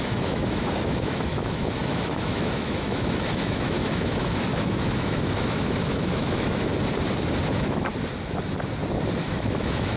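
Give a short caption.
Rough surf breaking and washing up the beach, with gusting wind buffeting the microphone; the rush eases briefly a few times as waves pull back.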